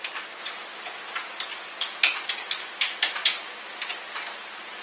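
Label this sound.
keyboard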